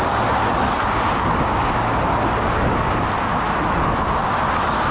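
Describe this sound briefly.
Steady rush of wind on the camera's microphone while cycling, mixed with the hum of motor traffic passing alongside.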